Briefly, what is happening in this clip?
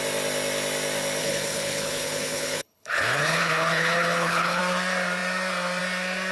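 Electric power tools working wood in several separate runs.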